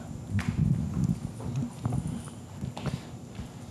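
Handling noise from a handheld microphone being passed to another person: soft knocks and rubbing at irregular intervals.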